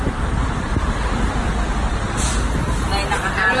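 Tram car running, with a steady low rumble and a single sharp knock about a second in. Voices start near the end.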